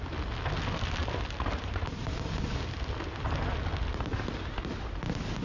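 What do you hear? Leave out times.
Aerial fireworks display: a rapid, irregular string of sharp cracks and bangs over a continuous low rumble of shell bursts.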